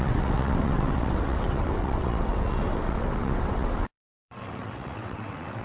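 Loud, steady road-vehicle rumble and road noise, heaviest in the low end. It cuts off dead about four seconds in and comes back about half a second later, noticeably quieter.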